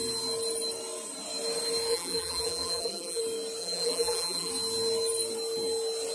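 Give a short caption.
Bissell Helix Power Force upright vacuum cleaner running on carpet, its motor giving a steady whine. The sound swells and eases a little as it is pushed back and forth.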